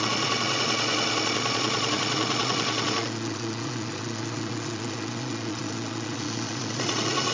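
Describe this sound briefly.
Home-built 1-by-30-inch belt sander running with a steady motor hum while the steel kickback pawls of a biscuit joiner blade are ground on a regular sanding belt. The grinding hiss swells and drops several times as the blade is pressed to the belt and eased off.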